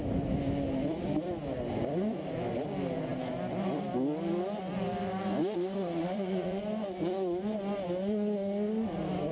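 1992 Honda CR125's 125 cc two-stroke single-cylinder engine revving hard under racing load, its pitch dropping sharply and climbing again several times with the throttle and holding steady for a few seconds midway.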